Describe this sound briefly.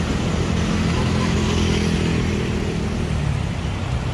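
Road traffic: cars and motorbikes running steadily, a low continuous rumble that swells a little as vehicles pass.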